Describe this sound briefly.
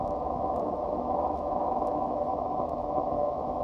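Ambient musique concrète recording: a steady, dense, muffled noise texture like radio static, with a few faint held tones inside it and sparse faint clicks.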